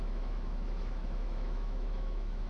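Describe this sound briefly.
Scania truck's diesel engine running, a steady low rumble.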